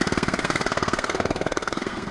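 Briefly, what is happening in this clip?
Modified riding lawn mower's engine running hard at speed, a loud continuous engine note that dips briefly a few times.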